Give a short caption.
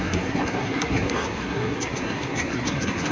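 Irregular light metallic clicks as the two 13 mm bolts on a leaf spring's center-pin clamp are tightened by hand, over a steady workshop background hum.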